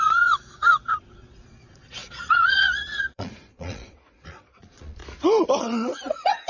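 A dog whining in a high, wavering pitch, first at the start and again briefly about two and a half seconds in, then people laughing over the last couple of seconds.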